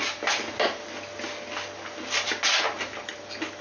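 A man chewing a mouthful of food, with a few faint clicks and smacks.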